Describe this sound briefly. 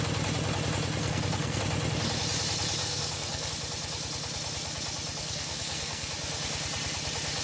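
Circular saw bench driven by a single-cylinder diesel engine.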